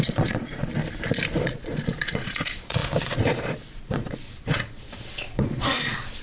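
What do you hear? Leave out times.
Handling noise from hands moving small plastic Littlest Pet Shop toys and the handheld camera: scattered light clicks, taps and rustles.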